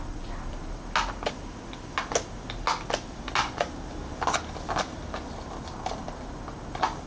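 Small plastic desktop trash can being handled: light, irregular clicks and taps of plastic pieces, about ten of them spread over several seconds.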